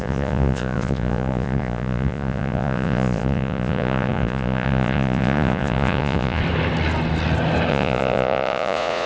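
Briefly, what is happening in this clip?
Three vintage radial-engined propeller aircraft, a Beech Staggerwing, a Spartan Executive and a Travel Air Mystery Ship, flying past together with their engines droning steadily.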